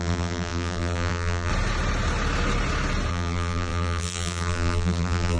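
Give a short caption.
Heavy diesel earthmoving machinery running, its low engine rumble swelling and easing as the load changes, with two brief hisses.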